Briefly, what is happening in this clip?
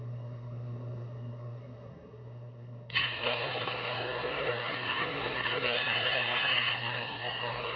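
HO scale Norfolk Southern diesel locomotive model running: a low steady hum.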